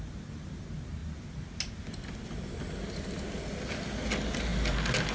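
Hornby OO-gauge Peckett W4 model locomotive running with a cattle wagon: a low steady rumble from its motor and wheels, growing louder as it comes closer, with clicks from the wheels on the track coming thick and fast in the second half.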